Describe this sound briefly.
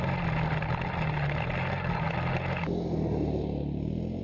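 Quad (ATV) engine running under way, its pitch rising and falling as the throttle is opened and eased off.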